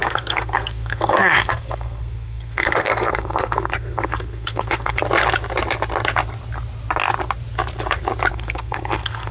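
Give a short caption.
Small plastic toy figurines being handled and set down on a tabletop and playset: scattered clicks, taps and scrapes, with close handling rustle.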